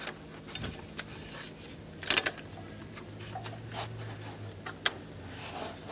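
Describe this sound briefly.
Gloved hands working a rubber serpentine belt onto engine pulleys: soft rubbing with scattered light clicks and taps, over a faint steady low hum.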